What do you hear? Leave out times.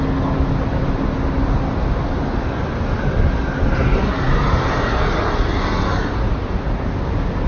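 Steady city road traffic, a low rumble.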